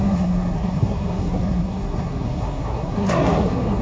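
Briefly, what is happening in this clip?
Heavy cab-over diesel truck engine idling steadily.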